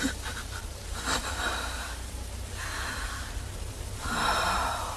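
A person breathing heavily: three audible breaths about a second and a half apart, the last the loudest, over a steady low hum.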